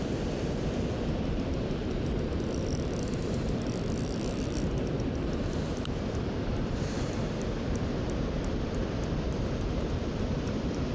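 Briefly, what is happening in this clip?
Steady rushing of river water pouring over a weir, an even low noise that does not let up.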